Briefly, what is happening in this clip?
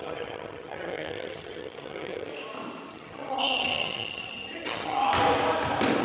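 Live basketball play on a hardwood gym floor: the ball being dribbled, sneakers squeaking in short high squeals, and indistinct shouts from players, all echoing in a large hall.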